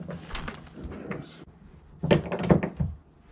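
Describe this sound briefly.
Knocks, clicks and scraping of hands working at the drain flange in an acrylic bathtub, seating the flange in its bed of plumber's putty.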